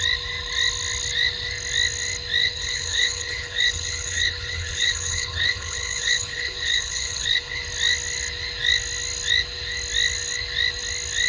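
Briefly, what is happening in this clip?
Chorus of frogs calling at a waterhole at night: many quick chirping calls overlapping without a break.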